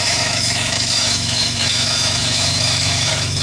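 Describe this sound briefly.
A motor running steadily, with a harsh rasping noise over it that rises and falls.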